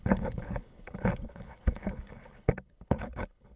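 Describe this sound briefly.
Muffled underwater sound picked up by an action camera in its waterproof housing: irregular sloshing, knocks and bubbling from the swimmer's movement through the water.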